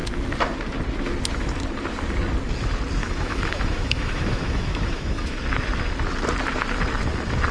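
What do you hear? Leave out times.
Mountain bike rolling fast over a loose gravel track, with steady wind rumble on the handlebar camera's microphone and a constant crunch and rattle of tyres and bike.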